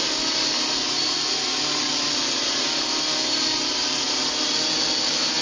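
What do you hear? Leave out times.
XAircraft X650 V8 multirotor's eight electric motors and coaxial propellers running steadily as it flies overhead, a dense buzzing whine made of several tones whose pitches waver slightly as the motor speeds adjust.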